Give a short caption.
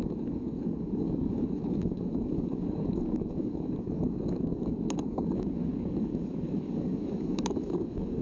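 Wind buffeting the microphone of a camera riding along on a mountain bike: a steady low rumble.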